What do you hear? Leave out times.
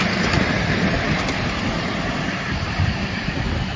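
Miniature railway train, a diesel-outline locomotive hauling ridden carriages, running past on the track with a few clicks over rail joints early on, its rumble growing fainter as it moves away.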